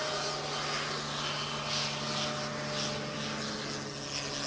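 Short SC-7 Skyvan's twin turboprop engines running steadily as it rolls along the runway: a steady low hum with a propeller hiss that swells and fades about once a second.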